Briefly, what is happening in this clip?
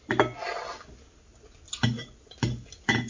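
Chopsticks and spoons clinking and tapping against ceramic bowls while eating: about a dozen scattered sharp clicks, several with a brief ring.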